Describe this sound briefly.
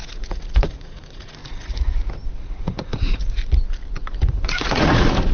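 Scattered knocks and thumps of handling and footsteps on a camper van's roof as cable and tools are moved about.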